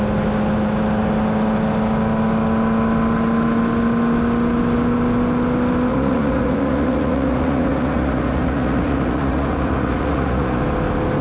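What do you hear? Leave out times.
Formula Vee race car's 1200cc air-cooled Volkswagen flat-four engine running under load, heard onboard over steady wind and road noise.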